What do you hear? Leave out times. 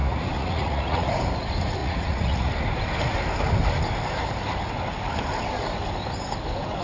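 1/8-scale electric RC buggies racing on a dirt track.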